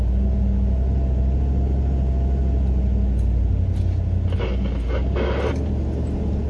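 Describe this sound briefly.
A four-wheel drive's engine running steadily at low speed on a rough dirt climb, probably in low range, heard from inside the cab. A faint whine comes and goes over the engine.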